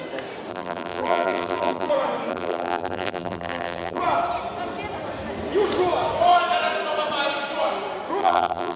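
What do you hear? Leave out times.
Voices calling out in a large, echoing sports hall, with a few sharp thumps from blows or feet landing on the mat.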